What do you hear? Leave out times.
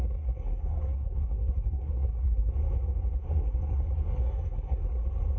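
Wind buffeting the microphone of a handlebar-mounted action camera on a road bike at speed, a steady heavy rumble, with tyre noise on asphalt underneath.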